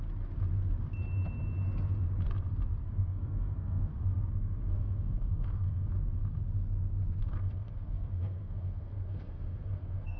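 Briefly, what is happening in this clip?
Steady low rumble of a car's engine and tyres heard from inside the cabin while driving.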